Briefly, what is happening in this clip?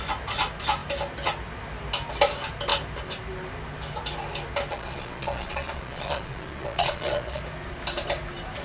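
Irregular light clicks and clinks from a cooking pot on the stove, over a steady low hum.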